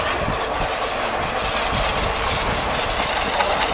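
Log sawmill rig running, a steady mechanical noise with a faint steady hum.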